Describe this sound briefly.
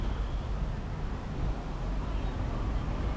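Steady low rumble of wind buffeting a bike-mounted action camera's microphone while riding, with city street traffic mixed in.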